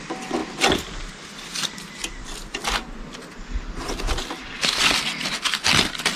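Thin wooden kindling sticks knocking as they are pushed down into a rocket stove, a few separate clicks, then papery birch bark being torn apart by hand with crinkly rips about four and a half seconds in.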